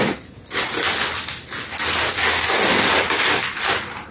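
Paper shopping bag rustling and crinkling in several bursts as a folded saree is pulled out of it, loudest about two to three and a half seconds in.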